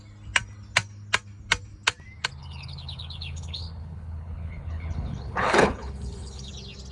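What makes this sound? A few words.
bird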